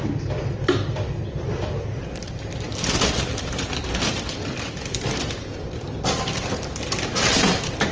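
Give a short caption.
A white De'Longhi electric kettle is switched on with a click, and after some faint handling knocks it heats loudly with a steady rumble and hiss.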